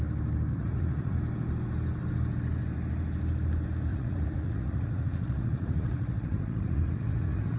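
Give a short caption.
Outrigger boat's engine running steadily under way, a continuous low drone mixed with the rush of water and wind.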